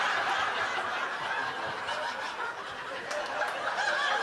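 Comedy club audience laughing at a punchline: a sustained wave of crowd laughter that eases slightly as it goes on.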